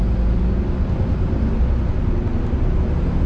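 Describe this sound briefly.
City bus running along the road, heard from inside the passenger cabin: a steady low rumble of engine and road noise with a faint steady drone above it.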